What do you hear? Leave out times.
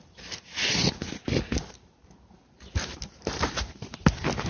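Handling noise: a hand and arm rubbing and brushing against a phone's microphone, in irregular scraping and rustling bursts with short gaps between them.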